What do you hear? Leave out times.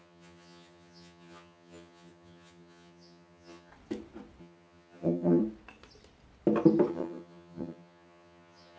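A cloth wiping white shelves and objects being handled on them.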